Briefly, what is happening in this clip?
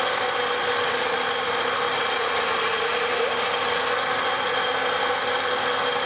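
Wood lathe running steadily with a hand-held turning tool scraping the spinning wooden sofa leg, a steady motor hum under a rasping cutting noise.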